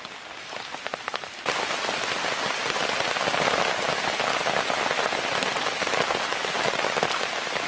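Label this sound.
rain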